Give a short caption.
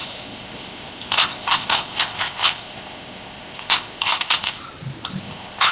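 A 3x3 Rubik's cube being turned by hand.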